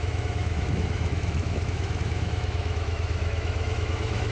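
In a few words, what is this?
motorcycle engine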